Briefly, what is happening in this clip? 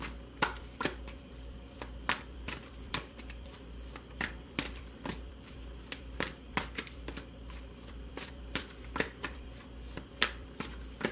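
A deck of large tarot cards being shuffled by hand, overhand.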